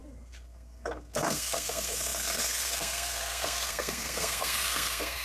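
Raw pork ribs dropped into hot oil with ginger and onion in a pot: a loud sizzle starts suddenly about a second in and keeps going steadily as the meat begins to sauté.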